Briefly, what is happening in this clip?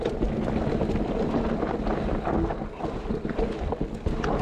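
Mountain bike being ridden over a rough dirt trail: tyres rolling over dirt and rocks, with the bike rattling and knocking irregularly over bumps and wind buffeting the action camera's microphone.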